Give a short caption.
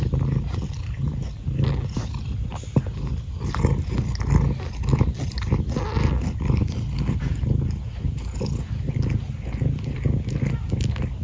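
Cat purring steadily close to the microphone, with small clicks of a kitten eating.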